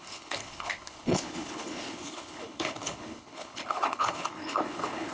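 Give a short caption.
Hands opening a small cardboard retail box: the card flaps and sleeve rub and scrape.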